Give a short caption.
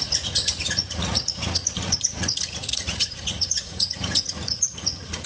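Hand-cranked coconut scraper grating the flesh out of a half coconut.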